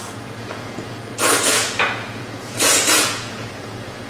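Two loud slurps of hot black tea sucked noisily from a cup with air, each about half a second long and a second and a half apart: a tea taster's tasting slurp, which sprays the tea across the palate.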